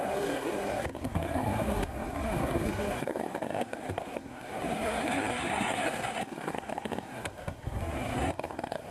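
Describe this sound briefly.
Aerial fireworks shells bursting in quick succession: a dense, unbroken run of bangs and crackling.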